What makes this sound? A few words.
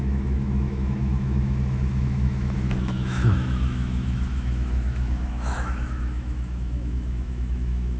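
mechanical rumble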